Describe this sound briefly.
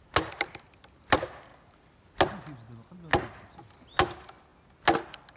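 A thick wooden club knocking a wooden wedge into the crack of a log, splitting it.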